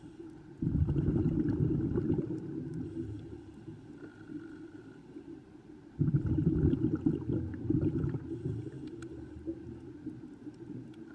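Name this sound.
scuba bubbles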